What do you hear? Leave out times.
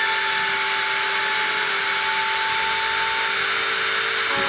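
Home-built CNC drilling machine running while it drills holes in a printed circuit board: a steady whir from the drill spindle, with humming tones that shift a few times as the machine's motors move.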